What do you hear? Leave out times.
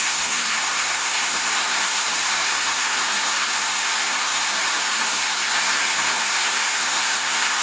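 Electric angle grinder with an abrasive disc cutting through steel reinforcing rod, running steadily under load.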